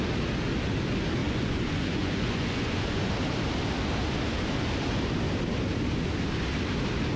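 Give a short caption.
Loud, steady wind rush over a microphone mounted on the outside of a Socata TB20 light aircraft in flight, with a low rumble beneath it and no distinct engine note standing out.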